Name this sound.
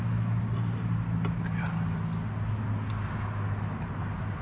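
engine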